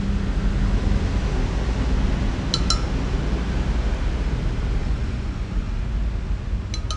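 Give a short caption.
A metal spoon clinking against the rim of a blender jar as dragon fruit flesh is scraped into it.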